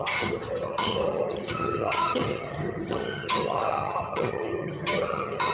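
Long metal ladle stirring in an open aluminium pressure cooker, knocking and scraping against the pot's inside in irregular clinks about once a second.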